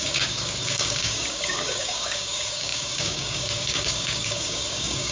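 Bathtub faucet running steadily, its stream splashing into the tub while a copper pipe is held under it to fill, with a few light taps.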